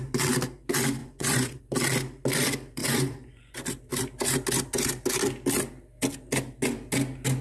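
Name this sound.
frost scraping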